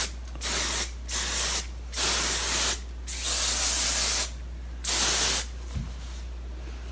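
Schwarzkopf Osis Session Texture Hairspray aerosol can spraying in six short hissing bursts of varying length, the longest a little over a second.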